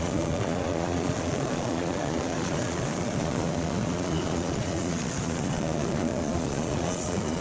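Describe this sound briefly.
Freight train of autorack cars rolling past at close range: a steady, unbroken rumble of steel wheels on rail, with a steady mid-pitched tone running through it.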